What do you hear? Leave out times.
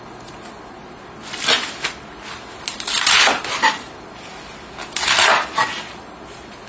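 Large kitchen knife slicing through a bundle of crisp Indian lettuce leaves on a wooden cutting board.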